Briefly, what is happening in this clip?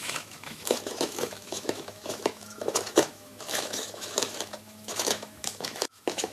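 Sun-dried sago sandige crisps, dry enough now to come away from the plastic sheet, being lifted off by hand and heaped together: a crinkling of the plastic and the brittle crisps.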